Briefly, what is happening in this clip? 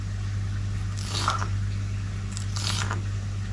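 Kitchen knife slicing a green bell pepper into strips on a plastic cutting board.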